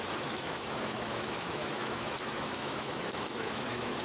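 Heavy storm rain falling steadily into a puddle on concrete: a dense, even hiss of drops striking water, with scattered sharper single-drop ticks.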